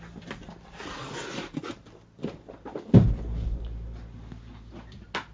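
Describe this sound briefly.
Cardboard shipping case being opened and its boxes of trading cards lifted out and set down: scattered rustling, scraping and knocking of cardboard.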